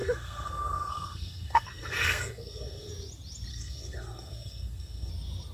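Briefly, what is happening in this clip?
Pond-side ambience: a steady high insect drone over a low wind rumble.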